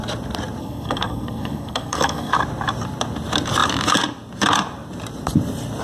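Plastic clicks and knocks from a toy parking-garage playset and a plastic toy bus being handled and moved in its elevator. The knocks are scattered and irregular, with two louder ones about four and four and a half seconds in.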